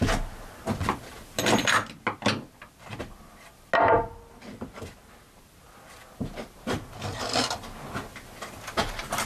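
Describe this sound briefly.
Scattered knocks, thumps and scrapes of wooden boards and hand tools being handled and set down on a stack of OSB sheets, with footsteps on a board floor.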